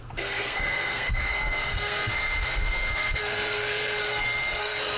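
A small handheld heat gun switches on about a third of a second in and runs steadily, its fan blowing with a steady high whine, as it shrinks heat-shrink tubing over soldered wires. A few low knocks of handling come in the first half.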